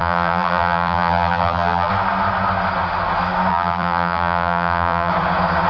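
A multirotor drone's motors and propellers, picked up by the camera riding on it: a steady, loud buzz with a low hum beneath, unchanging in pitch.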